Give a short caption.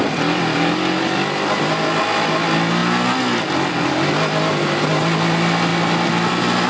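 1988 Kawasaki Mojave 250 quad's single-cylinder four-stroke engine running hard, its pitch rising and falling over and over as the throttle is opened and let off.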